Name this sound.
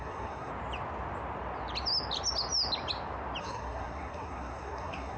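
waterfall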